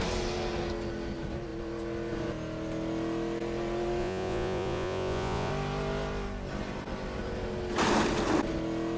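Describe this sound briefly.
Race car engines revving in long rising sweeps.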